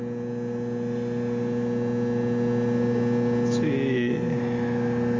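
Schneider Electric Conext XW6848+ off-grid inverter buzzing steadily under a heavy load of about 5.5 kilowatts. A short click and a brief voice sound come about three and a half seconds in.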